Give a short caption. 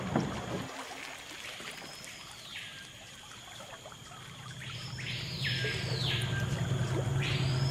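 15 hp Yamaha outboard motor running steadily on a small boat.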